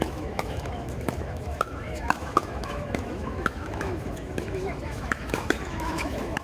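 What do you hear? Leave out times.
Pickleball rally: paddles striking a hard plastic pickleball in a quick series of sharp pocks.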